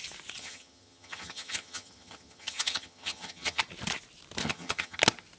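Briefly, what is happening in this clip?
Folded paper Kinder Surprise instruction leaflet being unfolded by hand.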